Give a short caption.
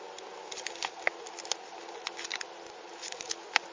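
Hands handling album packaging and photo cards: scattered light taps, clicks and rustles of card and paper, over a faint steady hum.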